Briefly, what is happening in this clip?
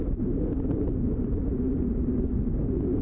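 Jet airliner engines rumbling as the aircraft passes.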